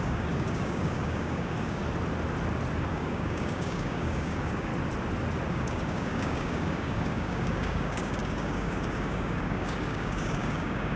Windy but not stormy.
Tech Note : Ambeo Smart Headset binaural → iPhone, listen with headphones.